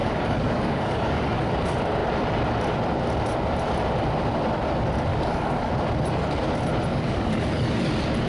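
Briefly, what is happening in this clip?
Vintage IRT Lo-V (low-voltage) subway cars running at speed through the tunnel, heard from inside the lead car. The running noise of wheels on rail and the car body is steady and loud, with faint clicks scattered through it.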